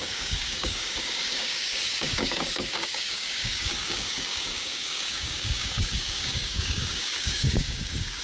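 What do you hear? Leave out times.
Garden hose jet spraying into a plastic tub filling with water: a steady hiss and splash, with louder splashes now and then as the husky puppy bites and drinks at the stream.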